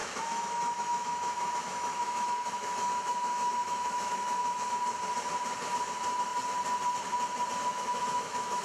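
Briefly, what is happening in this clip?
Darjeeling Himalayan Railway narrow-gauge steam locomotive blowing its whistle.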